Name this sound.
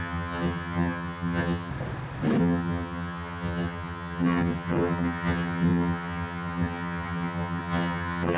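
computer mouse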